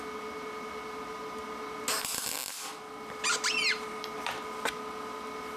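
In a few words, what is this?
welder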